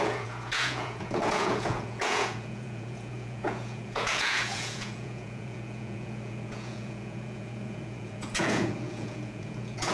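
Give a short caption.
A German shepherd working at a side-by-side refrigerator's freezer door until it swings open.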